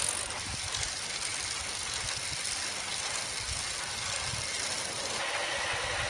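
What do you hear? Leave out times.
Bicycle rolling along an asphalt road: steady tyre and drivetrain noise, with wind rumbling on the microphone.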